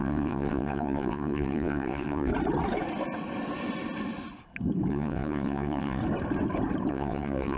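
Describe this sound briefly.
Scuba diver breathing through a regulator underwater: a short hiss of each inhalation.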